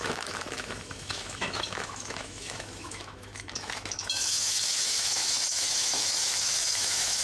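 Mixed vegetables poured from a bag into a hot, oiled wok on a gas hob: a few seconds of small rustles and clicks, then about four seconds in a sudden, steady sizzle as the vegetables hit the oil and keep frying.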